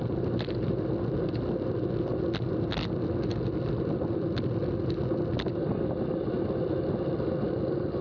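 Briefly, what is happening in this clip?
Steady rush of wind and road noise on a camera mounted to a vehicle moving at speed, with frequent sharp clicks and rattles as it goes over bumps in the road.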